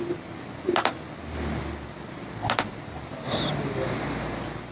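Two faint double clicks of a computer mouse, one about a second in and one just before the middle, against near silence, with a faint soft rustle after them.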